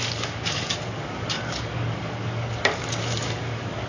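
Shredded boiled chicken being tipped from a plate into a pot of hot chicken stock: a few short splashes and scrapes over a steady low hum.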